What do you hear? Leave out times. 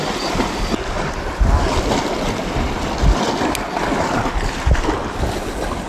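Sea waves washing against shoreline rocks, a steady rushing noise, with wind on the microphone and a few short low thumps.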